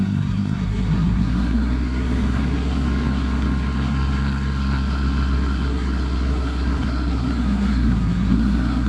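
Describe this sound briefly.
Satoh S-550G tractor's four-cylinder gas engine running.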